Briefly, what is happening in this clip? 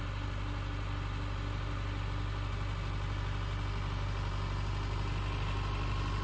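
Sonalika tractor's diesel engine running steadily under load as it pulls a potato planter through the field.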